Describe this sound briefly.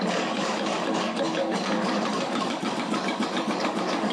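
Hitachi hydraulic breakers mounted on Hyundai excavators hammering rock in a rapid, continuous stream of blows over the excavators' diesel engines running.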